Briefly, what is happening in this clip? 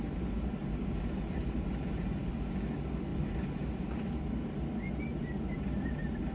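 Steady low rumble in the cabin of a Boeing 737-700 taxiing, from its CFM56-7B engines at taxi power and the wheels rolling along the taxiway, with a couple of brief faint knocks.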